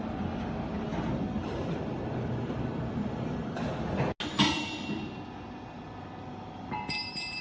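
Vertical hydraulic baler running as its press plate travels back up, a steady mechanical hum. A little over three and a half seconds in comes a single sharp metal clang that rings and fades, and near the end a burst of ringing metallic clinks and rattles as the baler's steel door is unlatched and swung open.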